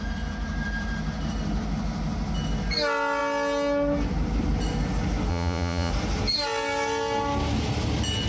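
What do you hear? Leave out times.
Ex-Southern Railway EMD GP38-2 diesel locomotive approaching and passing at the head of a passenger train, its engine rumble growing louder.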